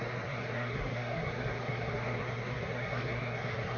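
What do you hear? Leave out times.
Steady hum of a fan running in a small room.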